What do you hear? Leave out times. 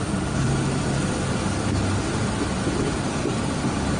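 Hyundai Eon's three-cylinder petrol engine idling steadily, heard from inside the cabin with the air conditioning just switched on and its blower running.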